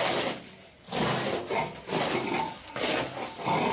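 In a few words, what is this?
scraping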